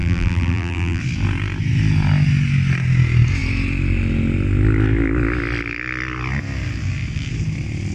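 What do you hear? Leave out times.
Motocross dirt bike engines revving hard and shifting as they ride the track, the engine note climbing and dropping again and again.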